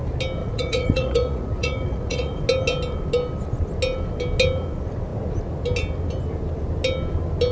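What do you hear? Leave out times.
Livestock bells (cencerros) clanking irregularly as grazing animals move their heads, sometimes in quick runs of two or three strikes, each with a short metallic ring.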